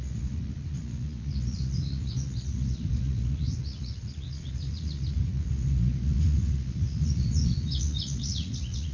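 Low rumble of distant thunder from an approaching storm, swelling a little past the middle. Small birds chirp over it in two quick twittering runs, early and near the end.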